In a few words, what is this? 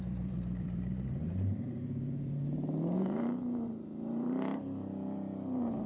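car exhaust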